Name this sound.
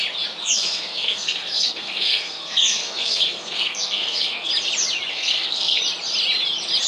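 birds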